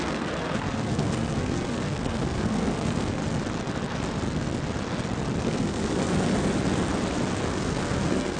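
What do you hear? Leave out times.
Electric motor and propeller of an E-flite PT-17 Stearman radio-controlled model biplane, heard from a camera on the plane, running at high throttle with wind rushing over the microphone.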